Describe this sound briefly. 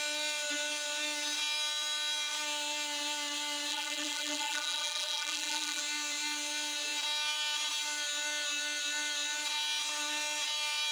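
Handheld rotary power-carving tool running at a steady high whine, its bit grinding into wood. The whine breaks briefly a few times as the bit bears on the wood.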